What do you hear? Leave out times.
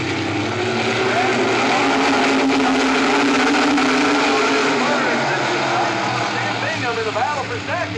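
A field of modified race cars' engines racing around an oval track. The sound swells and fades as the pack comes past and goes round the turns.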